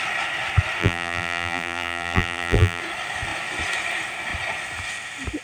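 Hurricane fountain firework spraying sparks: a faint, steady hiss with scattered soft pops.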